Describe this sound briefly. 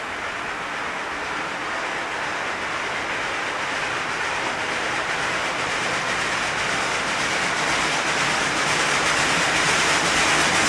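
Steam locomotive No. 734, a 2-8-0, approaching unseen, its working noise a rushing sound that grows steadily louder.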